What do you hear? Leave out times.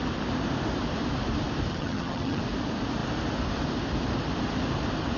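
Swollen river in flood rushing steadily past: a constant wash of fast, turbulent white water.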